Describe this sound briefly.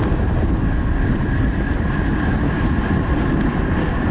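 Steady wind rushing over the microphone of a camera on a bicycle moving at racing speed in a criterium.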